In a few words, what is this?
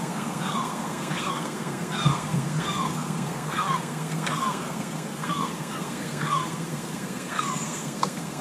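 bird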